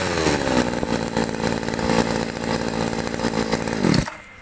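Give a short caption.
Small two-stroke brush cutter engine, a Mitsubishi TNL23 of 23cc, idling.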